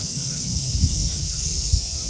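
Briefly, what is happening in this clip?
Steady high-pitched insect drone.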